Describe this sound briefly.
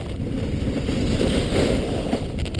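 Snowboard riding heard from a moving camera: wind rushing over the microphone and a board's base and edges scraping across packed snow, in uneven surges.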